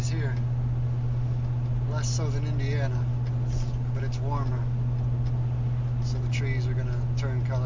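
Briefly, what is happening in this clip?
Steady low drone of a pickup truck's engine and exhaust heard inside the cab at highway cruising speed. The exhaust runs through a Roush aftermarket muffler with an added upstream resonator and still drones into the cabin.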